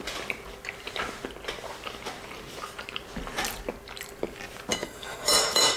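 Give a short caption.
A person chewing a mouthful of salmon sushi, a run of small mouth clicks.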